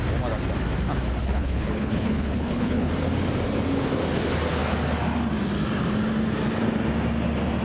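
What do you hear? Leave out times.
Busy city street traffic with a large bus's engine running close by as it passes.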